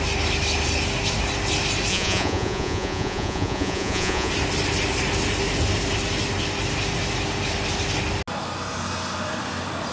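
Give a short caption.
A spinning polishing wheel grinding saw-blade teeth.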